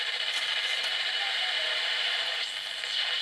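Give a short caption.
Home-built slug-tuned shortwave receiver's speaker giving a steady hiss of band noise with a weak distant station buried in it. The signal is quick fading, rising and sinking into the noise because the set has no fading compensation, and a few faint clicks of static cut through.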